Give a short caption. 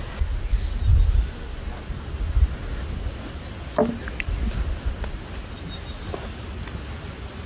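An insect chirping in a steady, fast, pulsed high trill, like a cricket's, with now and then a low rumble underneath.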